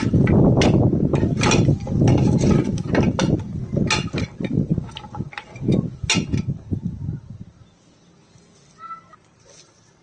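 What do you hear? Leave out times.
A steel ladle stirs and turns goat trotters in an aluminium pressure cooker, mixing in the ground spices, with many irregular clinks and scrapes of metal against the pot and bones.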